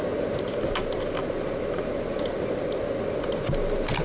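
Scattered light clicks of a computer mouse and keyboard, about a dozen in all, with a sharper click near the end, over a faint steady low hum.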